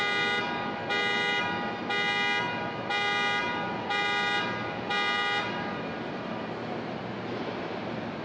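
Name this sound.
car horn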